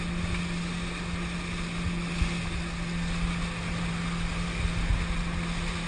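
Jet ski engine running steadily at speed, an even drone, with wind buffeting the microphone and water rushing past the hull.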